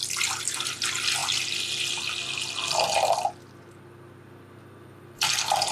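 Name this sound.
water tap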